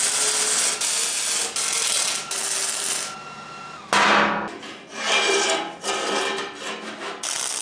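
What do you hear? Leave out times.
Angle grinder cutting steel flat bar in steady runs with short breaks.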